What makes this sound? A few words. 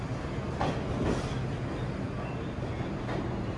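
subway train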